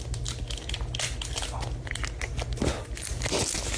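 Foil wrapper of a Pokémon Generations booster pack being torn open and crinkled, in scattered crackles that grow louder near the end.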